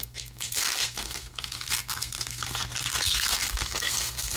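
Baseball card pack wrapper being torn open and crinkled by hand: a run of crackling rustles, loudest about a second in and again around three seconds in.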